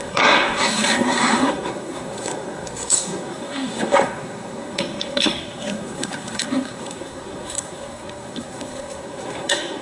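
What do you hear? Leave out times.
Small metal parts of an old Plomb half-inch ratchet head being handled and worked with a pick while a spare spring is fitted: scattered clicks, taps and light scrapes.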